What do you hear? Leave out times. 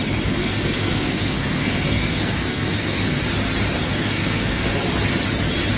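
Steady running noise of a robotic glaze-spraying booth: a continuous hiss with a low, even hum underneath, unchanging throughout.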